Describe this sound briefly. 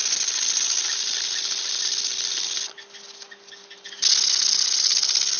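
Sandpaper rubbed by hand over a steel chair hinge, scouring off old paint toward bare steel.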